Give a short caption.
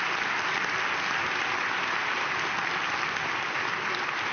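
Large audience applauding, many hands clapping loudly and steadily.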